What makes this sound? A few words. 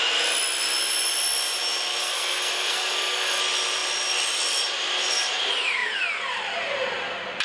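miter saw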